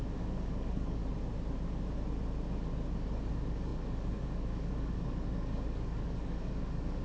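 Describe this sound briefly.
Car engine idling with a steady low rumble, heard from inside the stopped car.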